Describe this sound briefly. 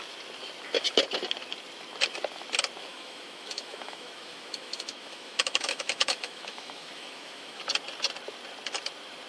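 Typing on a patrol car's laptop keyboard.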